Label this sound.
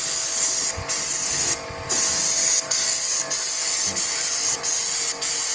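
spray gun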